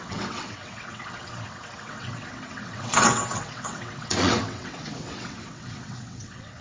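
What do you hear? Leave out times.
Oil sizzling steadily as kaliyadakka rice-flour balls deep-fry in a kadai, broken by six short clatters in three pairs as a wire skimmer scoops the fried balls out.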